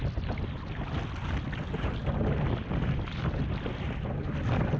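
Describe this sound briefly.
Kayak paddle strokes splashing in choppy lake water, under a steady rumble of wind buffeting the microphone.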